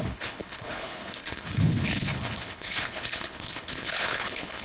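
Foil wrapper of a Topps Chrome baseball card pack being torn open and crinkled, the loudest tear about four seconds in, after faint rustling and clicks of cards being handled.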